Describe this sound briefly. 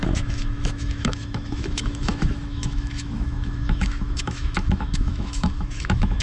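Footsteps on a concrete sidewalk: a string of irregular light taps over a steady low rumble.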